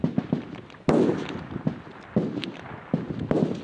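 Rifle shots from an F-Class firing line: several sharp reports at uneven intervals, the two loudest about a second in and about three and a half seconds in, each trailing off in an echo.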